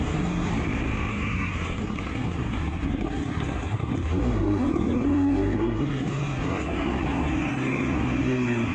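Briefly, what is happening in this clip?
2017 Husqvarna FC250's 250cc four-stroke single-cylinder motocross engine under hard riding, revving up and backing off again and again.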